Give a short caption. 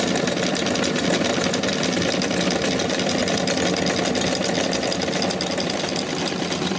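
Wilesco D-20 miniature steam engine running, its flywheel driving belt-driven line shafting and toy workshop machines.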